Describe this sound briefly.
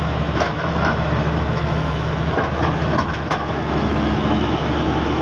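Crawler excavator's diesel engine running steadily under load while its bucket digs and scrapes through red soil and broken rock, with scattered knocks of stone.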